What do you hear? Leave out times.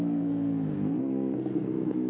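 KTM Duke 125's single-cylinder four-stroke engine through an Akrapovic exhaust with a GPR decat link, accelerating through the gears.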